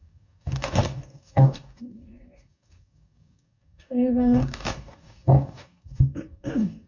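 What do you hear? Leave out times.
A deck of cards being shuffled by hand, heard as short rustling bursts and sharp snaps and taps of the cards, with a few brief murmurs of a woman's voice.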